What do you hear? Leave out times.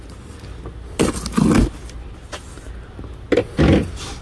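Packing tape on a cardboard box slit with a knife and the cardboard flaps pulled open.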